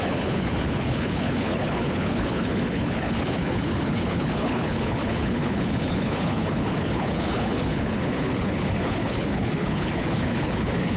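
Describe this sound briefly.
A train running along the track, its wheels clattering over the rails, loud and steady.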